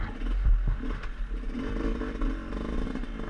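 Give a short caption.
GasGas enduro motorcycle's engine revving up and down unevenly as the bike is ridden slowly over rocks in a stream bed, with repeated knocks as the bike strikes the rocks.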